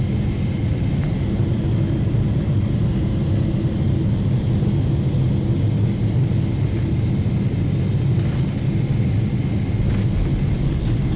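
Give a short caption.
Boeing 777-300 jet engines and airflow heard from inside the cabin during landing.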